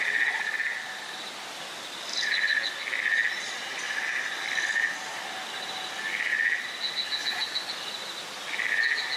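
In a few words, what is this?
waterfall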